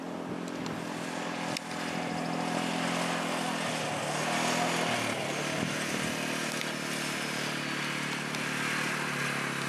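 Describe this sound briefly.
Bombardier Outlander ATV engine running as it is ridden across grass.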